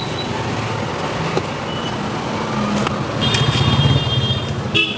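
Street traffic: a steady rumble of passing vehicles, with a short high-pitched beep a little past the middle and a couple of sharp clicks.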